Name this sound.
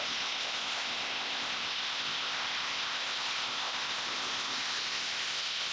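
hiss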